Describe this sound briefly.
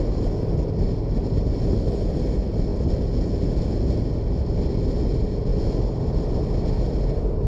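Loud wind rushing over the camera microphone on a motorcycle at freeway speed, with a 2017 Triumph Street Twin's 900 cc parallel-twin engine running steadily underneath.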